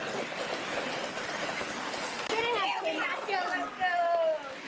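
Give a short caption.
Radio-controlled monster trucks driving and tumbling on a muddy dirt track, their motors whining in short bursts, under a steady murmur of indistinct voices.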